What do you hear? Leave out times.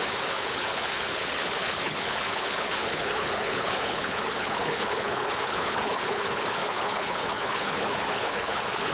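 Big Brute industrial vacuum cleaner running, a steady motor hum under a loud rush of air.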